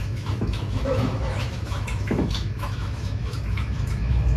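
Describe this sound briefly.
People eating with their hands from steel plates: chewing and lip-smacking, with scattered light clicks.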